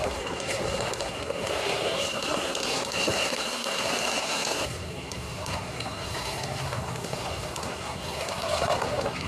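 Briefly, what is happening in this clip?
Plastic wheels of a toy truck rolling and rattling over rough concrete as the truck is pushed by hand, in long runs broken by a couple of brief pauses.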